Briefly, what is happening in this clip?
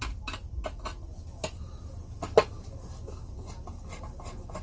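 Screwdriver working the screws on a cast aluminum halogen floodlight housing: scattered small metal clicks and scrapes over a steady low hum.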